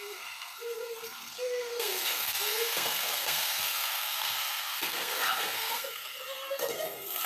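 Sliced ivy gourd and potatoes sizzling in hot oil in a metal kadai while being stirred with a metal spatula, with scrapes and knocks against the pan. The sizzle grows loud about two seconds in and eases off about six seconds in.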